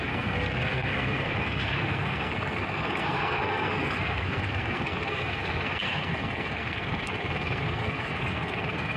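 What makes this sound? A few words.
machine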